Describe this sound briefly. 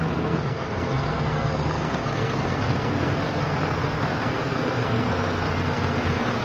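Compact wheel loader's diesel engine running at low speed as the machine creeps forward under power.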